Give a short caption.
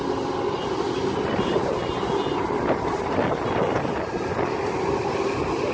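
Kobelco SK200-10 hydraulic excavator working: its diesel engine runs steadily under load while the hydraulics dig and swing.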